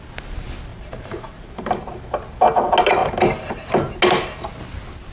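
Brass gas fittings and valve handles inside a stainless steel double gas outlet box being worked by hand: a run of small metallic clicks and rattles, with one sharp click just past four seconds in.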